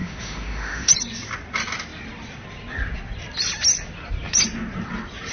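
A puppy's metal chain leash clinking in several short, bright jingles as the puppy moves, the loudest pair a little past halfway.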